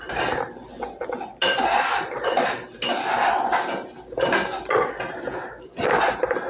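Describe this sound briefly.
Sea salt grinder being twisted over raw rib eye steaks, giving irregular bursts of gritty grinding, along with the handling noise of the steaks being turned over on a wooden cutting board.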